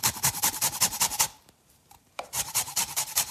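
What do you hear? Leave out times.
Lime peel rubbed quickly back and forth on a flat stainless-steel grater, zesting.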